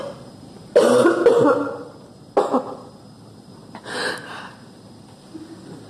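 A person coughing and clearing the throat in a few separate fits, the loudest a double cough about half a second in.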